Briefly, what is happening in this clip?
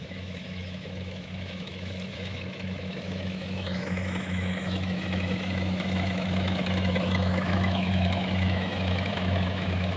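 Rice combine harvester's diesel engine running under load while it cuts and threshes rice, growing steadily louder as the machine comes closer.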